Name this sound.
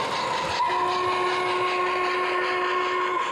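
model train whistle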